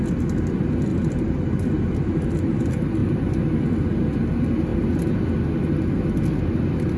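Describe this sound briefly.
Steady cabin noise of a Boeing 737-900ER in flight, heard from a window seat over the wing: the deep rumble of its CFM56 turbofan engines and rushing airflow, with a faint steady high tone above it.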